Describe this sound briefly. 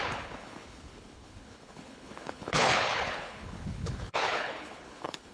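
Gunshots at an outdoor range.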